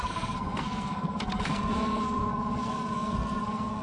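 Boat engine idling steadily, with a steady high tone over its low running note and a few light clicks.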